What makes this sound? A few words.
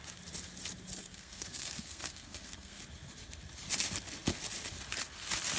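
animal rustling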